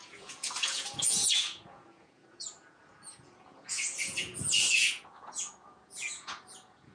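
Long-tailed macaques squealing: two shrill bursts of about a second each, one near the start and one about three and a half seconds in, with short high chirps between and after them.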